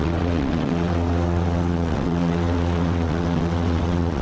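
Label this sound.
airplane engine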